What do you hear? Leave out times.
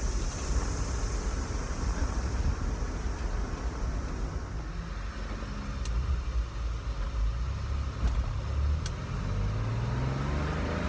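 Porsche 911 SC's air-cooled 3.0-litre flat-six heard from inside the cabin while driving.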